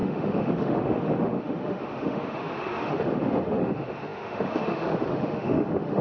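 Boeing 787-8's Rolls-Royce Trent 1000 engines at taxi power: a steady rushing noise with a thin, high whine held over it, as the airliner taxis.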